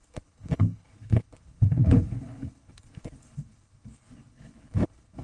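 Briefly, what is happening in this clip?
Handling noise from the filming phone.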